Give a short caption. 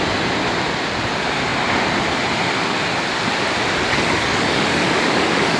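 Ocean surf washing on a beach, a steady rush.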